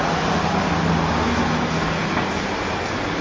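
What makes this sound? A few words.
traffic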